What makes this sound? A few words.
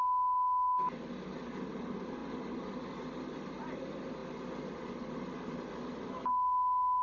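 airplane cabin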